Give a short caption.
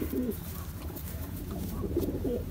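Domestic pigeons cooing in a loft, a low wavering coo repeating.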